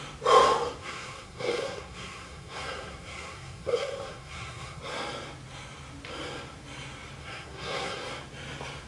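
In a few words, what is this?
breathing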